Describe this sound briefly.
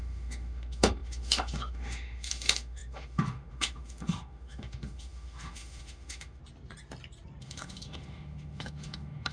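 A small hatchet splitting wood into kindling sticks on a wooden block.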